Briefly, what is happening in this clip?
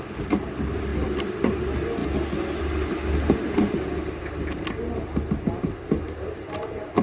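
Great tits pecking at a mesh bag of peanuts and scrabbling on the wooden floor of a bird feeder: a steady run of light taps and scratches.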